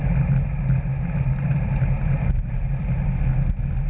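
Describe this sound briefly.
Steady rush of wind and tyre noise from a road bicycle ridden at about 20–25 mph, a deep unbroken rumble on the camera's microphone.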